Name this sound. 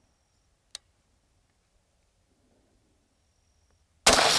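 rifle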